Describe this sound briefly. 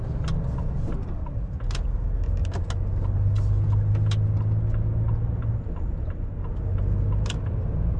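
Volvo FH 460 truck's 13-litre inline-six diesel engine running, a steady low drone heard from on board while driving.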